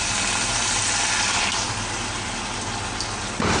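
Chicken keema mince cooking in tomato sauce in a pot on a high gas flame, sizzling and bubbling steadily over a low, even hum.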